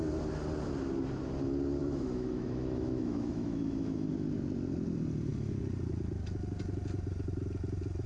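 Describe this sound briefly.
Honda 100 dirt bike engine running hard, its pitch wavering with the throttle.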